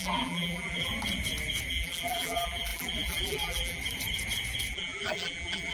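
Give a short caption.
Crickets chirping at night.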